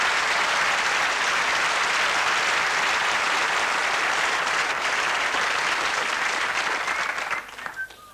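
Studio audience applauding, dense and steady, then dying away quickly about seven seconds in.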